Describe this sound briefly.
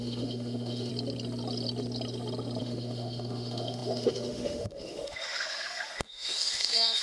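Rustling and splashing as a waterproof camera is plunged into a fish tank.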